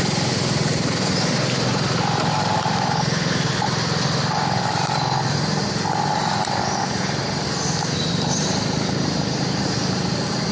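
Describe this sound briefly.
Outdoor ambience.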